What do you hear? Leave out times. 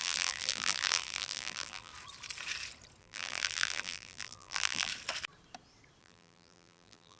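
Raw shrimp being handled and dropped into a stainless-steel colander: wet crackling and rustling in two long stretches, starting with a sharp click.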